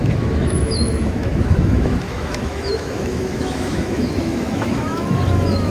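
City street noise with a steady traffic hum. A short high chirp repeats about once a second, and a faint tone dips and rises near the end.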